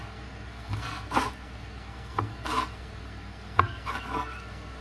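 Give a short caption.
A cleaver slicing bologna into strips on a cutting board.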